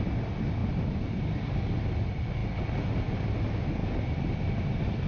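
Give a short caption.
650cc sportbike engine running at a steady cruise, heard under heavy wind noise on the microphone.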